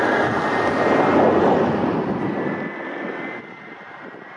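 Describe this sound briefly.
Avro Vulcan B.2's Rolls-Royce Olympus turbojets running on the ground: a steady high whine over a roar.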